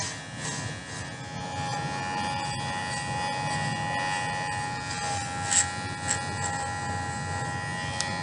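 Corded electric hair clippers buzzing steadily as they shave through a dog's coat, with a couple of light clicks about five and a half seconds in.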